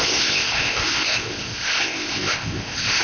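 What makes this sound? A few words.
stirring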